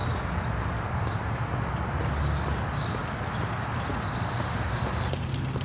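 Baby stroller rolling along pavement, its plastic wheels clattering in an uneven rhythm over a steady outdoor background noise, with faint ticks that are clearer near the end.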